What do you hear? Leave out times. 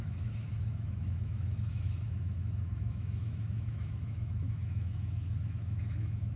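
Double-stack intermodal freight train rolling past at a distance, a steady low rumble of wheels on rail with no horn sounding.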